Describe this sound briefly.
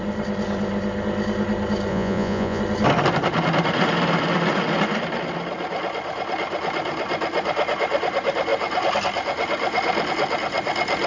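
Pillar drill boring a 12 mm hole into a solid steel block: the motor runs steadily.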